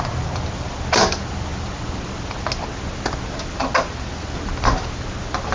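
Sharp clicks and light metallic knocks from a sheet-steel hard-drive cage being handled while its drive screws are worked out with a screwdriver: the loudest about a second in, two more around four and five seconds in, with fainter ticks between.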